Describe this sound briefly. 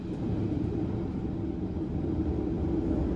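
Steady running noise of a rail passenger car heard from inside as it travels along the track.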